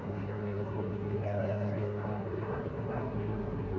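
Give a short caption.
Interior of a moving city bus.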